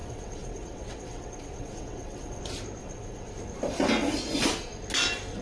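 Insects chirring steadily at a high pitch, with a few sharp knocks or clatters about four seconds in and a louder single one about a second later.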